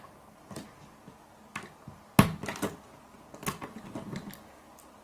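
Plastic K'nex pieces clicking as connectors are snapped onto rods and parts are handled: a handful of separate sharp clicks, the loudest about two and a half seconds in.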